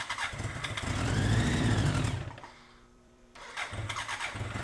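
The 1000cc engine of a flood-damaged trophy kart catches suddenly on starting fluid. It revs up and back down over about two seconds, nearly dies, then picks up again and runs unevenly.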